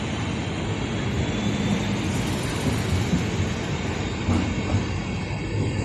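Deutsche Bahn Intercity coaches rolling past as the train pulls away, wheels knocking over rail joints over a steady low rumble.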